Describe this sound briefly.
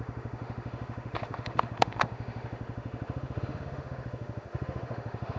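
Junak M12 motorcycle engine idling steadily.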